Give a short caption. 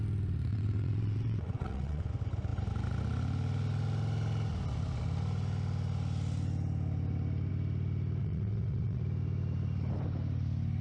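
Large touring motorcycle's engine running at low revs through slow, tight figure-eight turns. Its pitch dips and rises gently a few times as the throttle is eased on and off.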